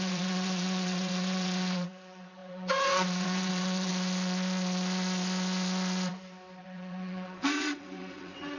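Ships' steam whistles blowing as two steamers meet: a long steady blast that ends about one and a half seconds in, a second long blast from about two and a half to five and a half seconds in, then a short blast at a higher pitch about seven and a half seconds in.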